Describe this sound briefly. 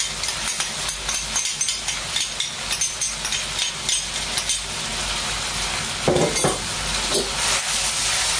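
Chicken, mushrooms and red bell pepper stir-frying in a hot wok, sizzling steadily with a freshly added sauce, while a metal ladle scrapes and clicks against the wok as the food is tossed and stirred.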